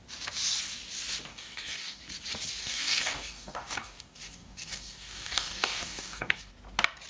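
Large paper chart sheets rustling and crinkling as they are handled and turned over by hand, with a few sharp crackles in the second half.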